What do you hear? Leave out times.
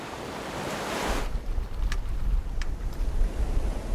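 Wind and choppy water rushing past a sailboat under way.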